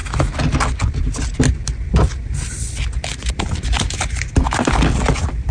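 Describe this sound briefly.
Thin plastic card sleeves crinkling and rustling as photocards are slid in and out of them and handled, with many small clicks and taps.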